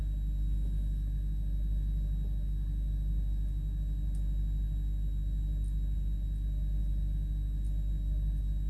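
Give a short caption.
A steady low hum.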